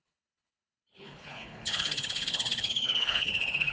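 About a second of silence, then outdoor background noise and, from about two seconds in, an animal's rapidly pulsed high trill that slides slowly down in pitch.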